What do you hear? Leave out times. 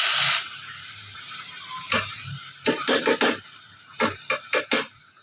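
Water poured into a hot, oiled frying pan of fried tofu and beef tendon sizzles loudly.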